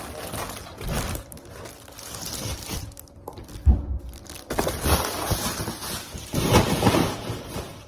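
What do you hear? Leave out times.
Plastic and paper packaging crinkling and rustling in irregular bursts as it is torn open and handled.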